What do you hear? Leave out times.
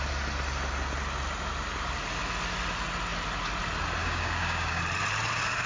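Truck engine heard from inside the cab, idling with a steady low hum.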